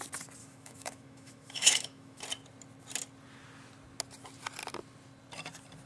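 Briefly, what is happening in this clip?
Plastic kit parts on their runners and a paper instruction sheet being handled: irregular rustles and light plastic clicks.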